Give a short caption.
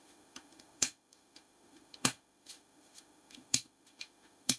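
Plastic K'NEX rods and connectors clicking as they are snapped together by hand: a string of sharp, separate clicks at irregular intervals, five of them louder than the rest.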